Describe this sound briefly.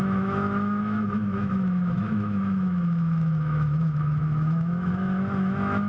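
Citroën AX rally car engine from inside the cabin, revving hard under load, its pitch climbing and dropping again and again through gear changes and lifts.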